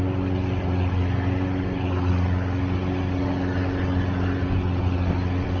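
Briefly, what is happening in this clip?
Long-tail boat's automotive engine running steadily under way, a constant engine hum at a fixed speed over a broad rushing noise.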